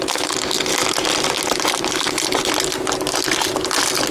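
Small clear plastic parts bag crinkling irregularly as fingers rummage inside it.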